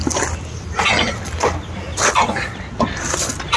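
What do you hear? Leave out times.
Metal pivot of an outdoor gym's rotating handle station squeaking as the handles are swung round.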